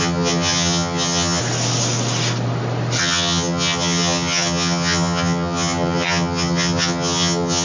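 A spoon scraping and stirring through waterlogged sand in a plastic tray, with about four sharp clicks of the spoon on the tray in the second half, over a steady low hum.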